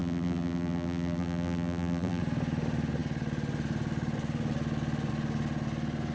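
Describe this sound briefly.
A small engine running steadily under load.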